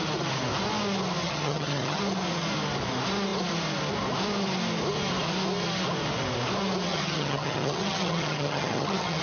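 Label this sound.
kart engine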